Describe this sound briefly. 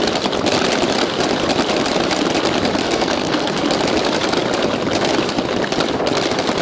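Many pistols firing at once along a firing line, the shots overlapping into a dense, continuous crackle of sharp cracks.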